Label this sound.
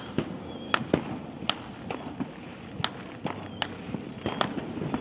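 fireworks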